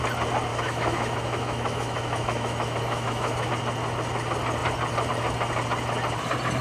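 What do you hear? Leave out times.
Komatsu D41P bulldozer's diesel engine running steadily under load with a rapid clatter as the dozer pushes gravel.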